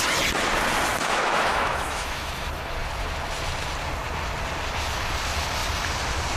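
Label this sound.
firecracker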